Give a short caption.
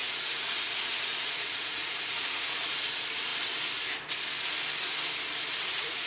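Air paint spray gun hissing steadily as it sprays green paint.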